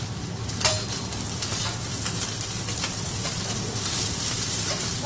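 Beef steak sizzling steadily on a hot steel teppanyaki griddle, with a few light clinks of the metal spatula and fork against the plate, the sharpest about a second in.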